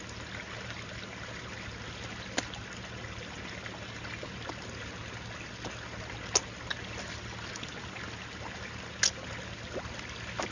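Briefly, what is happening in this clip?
Koi smacking and slurping at the water surface as they suck at a cob of corn.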